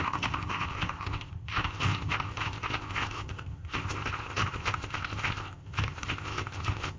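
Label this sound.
mechanical keyboard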